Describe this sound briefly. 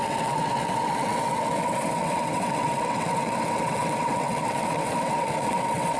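Small model pulse jet engine, a steel tube on a stand, running with a loud, steady, high-pitched buzz at one unchanging pitch.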